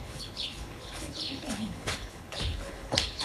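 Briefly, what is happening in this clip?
Small garden birds chirping on and off, with scattered dull thuds and scuffs from people doing burpees on a grass lawn.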